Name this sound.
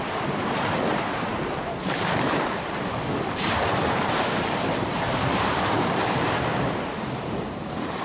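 waves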